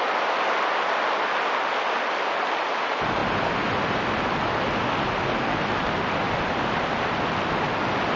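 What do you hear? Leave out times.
Steady hiss of rain and wind.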